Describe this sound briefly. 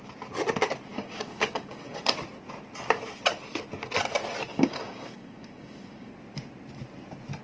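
Cardboard boxes being handled.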